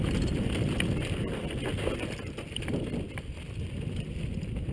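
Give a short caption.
Downhill mountain bike running fast over loose dirt and gravel: wind buffeting the camera microphone over the rumble and rattle of tyres and bike on the rough surface.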